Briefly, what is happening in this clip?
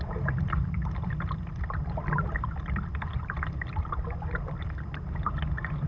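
Kayak paddle strokes: water dripping and trickling off the blades and splashing lightly by the hull, in an irregular patter, over a steady low rumble.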